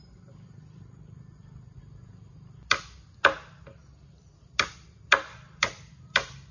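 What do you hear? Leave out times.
Hammer blows on the wooden poles of a frame: a run of about nine sharp strikes, a short pause.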